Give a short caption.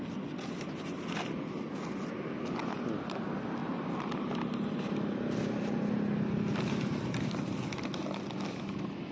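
A thin plastic bag and a paper bag crinkling and rustling in the hands, with many small crackles, over the steady hum of street traffic.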